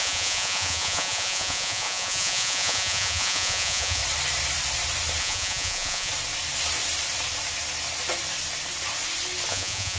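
Fish pieces frying in hot oil in a black kadhai, a steady sizzling hiss. Near the end a brief loud clatter as a metal spatula goes into the pan.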